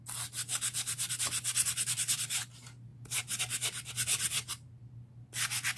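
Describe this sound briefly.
Sandpaper wrapped around a stick rubbed quickly back and forth against a driftwood branch to smooth it: three runs of fast, even sanding strokes.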